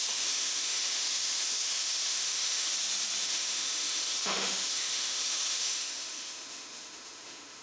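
Meat skewers frying in an oiled pan, a steady sizzle that dies away near the end as the last pieces are lifted out. One sharp knock about four and a half seconds in.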